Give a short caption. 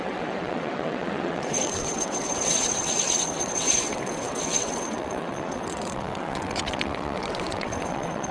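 Steady rush of a flowing stream with a light breeze.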